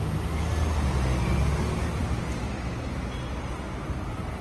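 Low, steady rumble of vehicles in motion, easing slightly toward the end.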